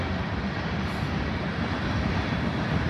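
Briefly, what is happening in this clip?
Manifest freight train of tank cars rolling past: a steady rumble of wheels on rail.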